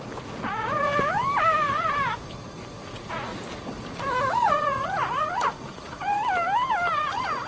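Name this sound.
puppy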